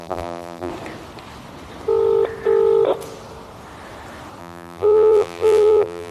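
Mobile phone on speaker ringing out on an outgoing call: the British double ringing tone, two pairs of quick rings about three seconds apart, while waiting for the other end to answer.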